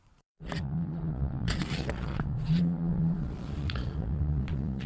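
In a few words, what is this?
hum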